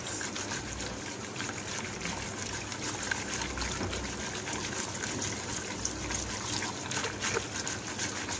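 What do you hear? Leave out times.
A whisk stirring thick milk and rice kheer in a pot on a low flame: a steady wet swishing with many small clicks of the whisk against the pot.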